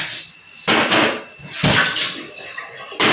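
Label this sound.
water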